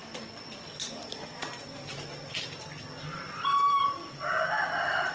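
A short, high call about three and a half seconds in, then a faint rooster crow lasting about a second and a half. A couple of light ticks come earlier.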